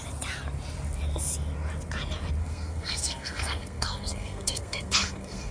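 Whispering, with short hissy bursts scattered through, over the steady low rumble of a moving car's cabin.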